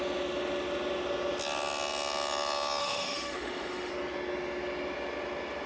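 Table saw with a dado blade running, cutting a rabbet into the back edge of an MDF door panel: the cut comes in louder and brighter about one and a half seconds in and lasts about two seconds, then the blade spins free again.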